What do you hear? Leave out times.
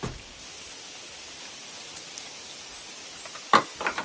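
Scattered light knocks and clunks of things being handled.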